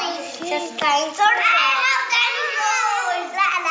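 Young children's voices talking in high pitch, with one long, drawn-out vocal sound in the middle; no words are made out.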